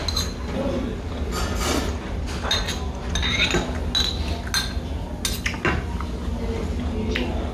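A metal spoon clinks against a ceramic bowl a number of times, between short slurps of yukgaejang broth from the spoon.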